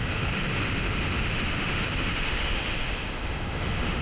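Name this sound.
ambient noise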